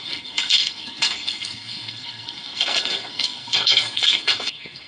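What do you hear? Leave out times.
Metal spatula stirring and scraping through thick mutton curry in a steel kadai, with many short clinks and scrapes against the pan.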